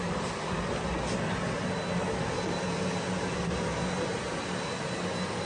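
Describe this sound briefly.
Vacuum cleaner running steadily: an even rushing noise with a low hum and a faint high whine.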